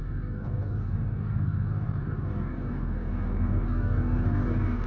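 Propane delivery truck's engine running as it drives slowly into the yard, a steady low drone that grows gradually louder as the truck comes closer, heard through the shop window.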